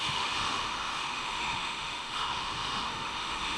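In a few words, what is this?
waves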